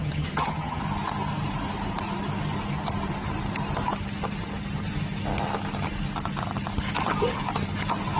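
Irregular small clicks of a young jerboa licking and sucking milk from the tip of a syringe, coming more often in the second half, over a steady low hum.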